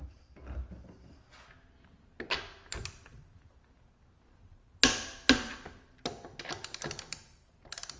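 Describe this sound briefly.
Ratchet wrench clicking in repeated runs of quick clicks as a car wheel's lug nuts are run down and tightened, with a few louder clacks.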